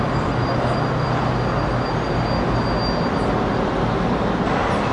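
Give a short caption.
Steady outdoor city din, mostly distant traffic.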